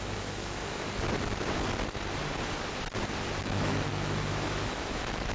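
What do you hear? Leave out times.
Audio of an analog FPV video link from a Walkera F210 quadcopter. A buzzing hum from the motors sits over loud receiver hiss and steps in pitch with the throttle.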